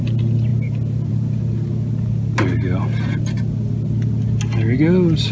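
A boat motor runs with a steady low hum. Brief wordless voice sounds come about two and a half seconds in and again near the end.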